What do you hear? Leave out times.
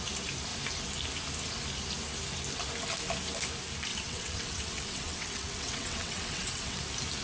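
Sliced onions frying in hot oil in a nonstick wok: a steady sizzle with scattered crackles and pops, over a steady low hum.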